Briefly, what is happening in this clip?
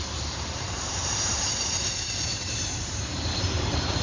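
A train rolling past on steel wheels with a steady low rumble, while wheel flanges squeal on and off in high, wavering tones that swell several times.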